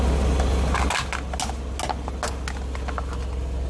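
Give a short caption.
A car's engine running with a steady low rumble while its tyre rolls over and crushes plastic toys, giving several clusters of sharp cracks and snaps as the plastic breaks.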